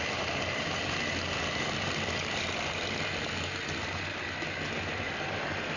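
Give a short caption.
Battery-powered TrackMaster toy train motor running steadily as the engine rolls along plastic track: a continuous whir and rattle with a faint high whine that comes and goes.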